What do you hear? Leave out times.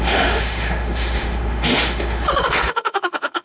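A fart aimed at a bottle cap: two short noisy bursts over a steady room hum.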